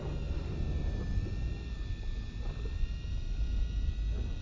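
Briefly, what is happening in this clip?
Daiwa Seaborg 200J electric fishing reel's motor whining steadily as it winds in line. Its pitch steps down a few times, over a constant low rumble.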